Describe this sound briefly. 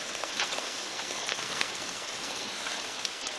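Thunderstorm: heavy rain and strong wind rushing through trees, an even roar of noise with scattered sharp raindrop ticks throughout.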